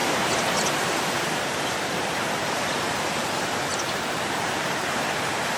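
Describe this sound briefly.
Steady wash of choppy, wind-blown waves on open water, with wind.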